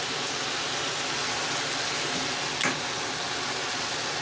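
Steady hiss of chopped vegetables cooking in a stainless steel pot as they are stirred, with one sharp knock about two and a half seconds in from the utensil striking the pot.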